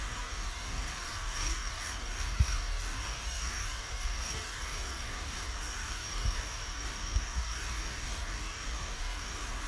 Distant Angle Grinder
A neighbour using an angle grinder for home renovations
garden, angle, hobby, site, construction, constructing, distant, grinder, building, drilling, tools, work, power, renovation, builder, tool, home